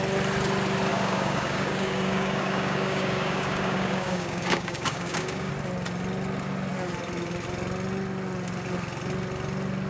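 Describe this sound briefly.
Walk-behind petrol rotary lawn mower running steadily while cutting grass.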